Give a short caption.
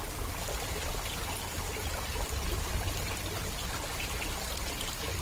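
Shallow water trickling steadily over small stones, with short bursts of bird chirping several times.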